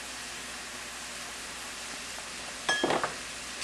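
Chopped onion and garlic sizzling steadily in butter in a hot cast-iron Dutch oven on medium-high heat, sweating before the chicken goes in to sear. About three seconds in, a brief ringing clink cuts over the sizzle.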